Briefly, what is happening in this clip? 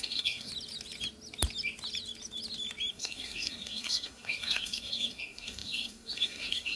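Button quail chicks peeping: a faint, steady stream of short, high chirps, with a few sharp knocks.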